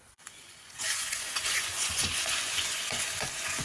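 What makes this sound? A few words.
frying food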